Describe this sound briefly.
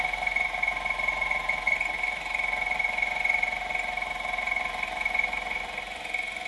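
Small milling machine with a 500 W motor running.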